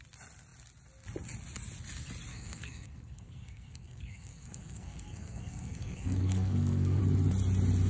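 Food sizzling on a grill grate over a wood fire, a steady hiss broken by a few abrupt edits. A louder low hum joins from about six seconds in and stops just before the end.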